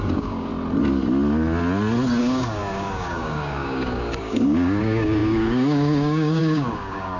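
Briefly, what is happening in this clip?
Yamaha YZ250 two-stroke dirt bike engine being ridden hard, revving up and dropping back over and over as the throttle is worked through tight trail turns.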